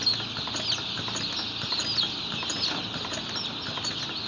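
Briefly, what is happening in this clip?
Dense, continuous chorus of hundreds of day-old broiler chicks peeping, many high overlapping cheeps.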